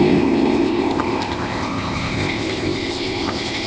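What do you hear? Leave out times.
Electric motor and geared drivetrain of an RC rock crawler whining as it crawls.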